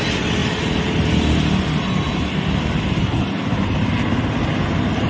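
Steady road traffic noise, vehicles running along the road with a continuous low engine hum and rushing sound.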